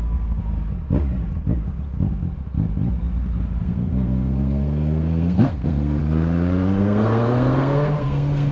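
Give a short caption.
Motorcycle engine pulling away from low revs.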